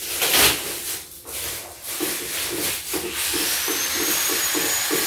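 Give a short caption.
CNY computerized home embroidery machine stitching at speed: a steady mechanical hum with a fast, even needle rhythm.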